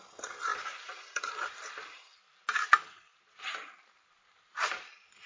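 Spatula stirring a thick curry in a metal kadai: a run of wet scraping strokes against the pan, with one sharp knock about halfway through.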